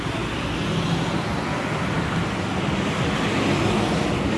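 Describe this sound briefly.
Outdoor street ambience: a steady, even rumble and hiss with no distinct sounds standing out.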